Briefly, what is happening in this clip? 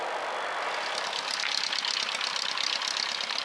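Piston engine and propeller of a low-wing light aircraft at full power on take-off and climb-out.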